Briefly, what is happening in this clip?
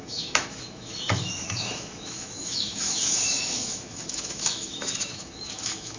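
Masking tape being peeled off the edges of a sheet of watercolour paper.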